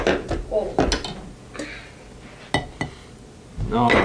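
Glass light bulbs and a fluorescent tube being handled on a tabletop: a quick run of light clinks and taps, then a sharper single click about two-thirds of the way through.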